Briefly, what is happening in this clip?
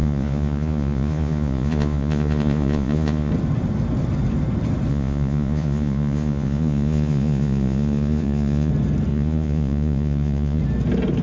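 Cabin noise of a Boeing 737-800 during its takeoff roll: the CFM56-7B engines at takeoff thrust and the wheels rumbling on the runway, loud and steady, with occasional light knocks.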